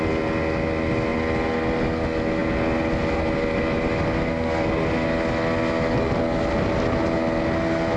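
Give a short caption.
Small speedboat's motor running steadily at cruising speed, holding one even pitch, over the rush of water and wind.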